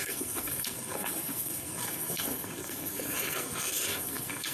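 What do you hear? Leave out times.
Close-up eating sounds as fried rice is eaten by hand.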